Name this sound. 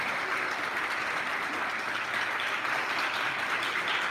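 applause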